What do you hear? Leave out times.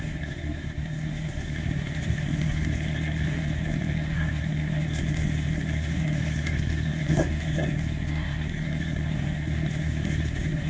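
A motor running steadily at idle, a low, even hum that does not change.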